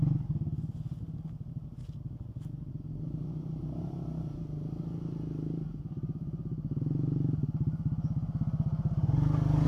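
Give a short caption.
Quad bike (ATV) engine running under load while climbing a rutted dirt trail, with scattered knocks and rattles from the machine over the ruts.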